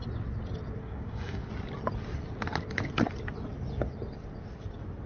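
Knife whittling a wooden spoon: a few short, sharp cuts in quick succession about halfway through, with fainter scrapes and clicks around them, over a low steady rumble.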